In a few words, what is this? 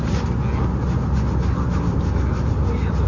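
fishing reel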